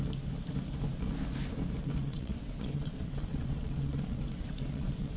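Wood fire burning in a wood-burning stove: a steady low rumble of the flames with scattered sharp crackles and pops from the logs.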